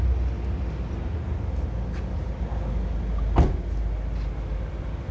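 A low steady rumble with one sharp click or knock about three and a half seconds in, and a couple of fainter ticks.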